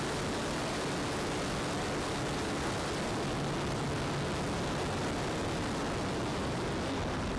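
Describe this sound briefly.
Heavy wind rush on the onboard microphone of an Extreme Flight Edge 540T 48" RC aerobatic plane in flight, with the motor and propeller tone rising and falling as the throttle changes.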